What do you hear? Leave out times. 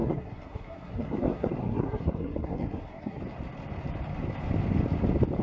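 1978 Ford 7000 truck's engine running while its scissor-lift flatbed is lowered, with irregular knocks and clanks.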